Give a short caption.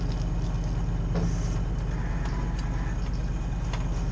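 Bucket truck's engine running steadily with a low hum while the boom moves the bucket.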